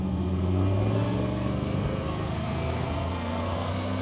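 Square-body Chevrolet Suburban's engine revved and held on the line to build boost for a launch. Its pitch sags slowly and drops away near the end.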